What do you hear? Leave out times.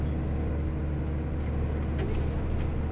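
Mercedes-Benz Citaro city bus engine idling steadily with a low hum.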